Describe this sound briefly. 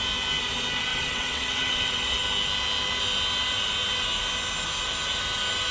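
Mini rotary polisher with a small foam pad running steadily against car paint: an even electric motor whine that does not change.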